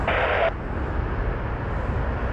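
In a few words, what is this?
jet engine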